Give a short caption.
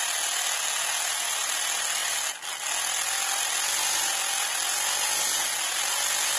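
The motor-driven belt and pulleys of a 3D-printed scale blown Hemi model spin up and run at a steady, high-pitched whir, buzzing like a small power drill.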